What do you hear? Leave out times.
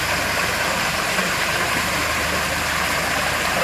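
Small rock-garden waterfall, water falling in thin streams over stacked rocks and splashing steadily.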